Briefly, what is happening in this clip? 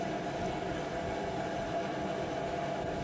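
A steady mechanical hum and rumble with a held middle tone, like a machine running without pause in the background.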